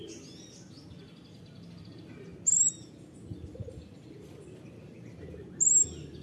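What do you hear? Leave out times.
A male Van Hasselt's sunbird (kolibri ninja) singing in bursts: sharp, very high chips, short fast buzzy trills and quick descending whistles.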